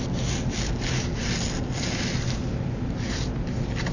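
Scrubbing strokes on an iPad mini logic board, rubbing off corrosion residue with cleaning solution. The strokes are irregular and come several to the second, with a short pause about three seconds in.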